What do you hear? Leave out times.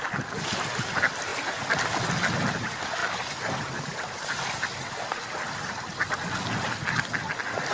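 Mallard ducks quacking, many short calls overlapping throughout, over a steady rush of wind and water.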